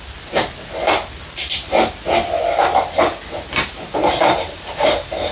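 A series of faint, irregular clicks and light knocks, about a dozen over four or five seconds, like small objects being handled.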